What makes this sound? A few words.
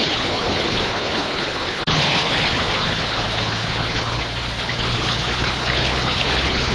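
ocean waves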